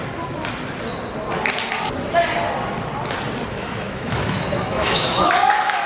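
Basketball game sounds in a reverberant sports hall: rubber-soled sneakers giving short high squeaks on the wooden court, a basketball bouncing, and players' and onlookers' voices. Squeaks come repeatedly throughout, and a voice rises louder near the end.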